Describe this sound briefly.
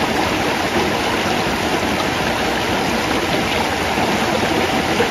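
Small rocky stream running steadily, an even rush of water.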